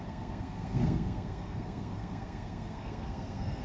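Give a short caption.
Heavy diesel engines of a container truck and a mobile crane idling with a steady low rumble.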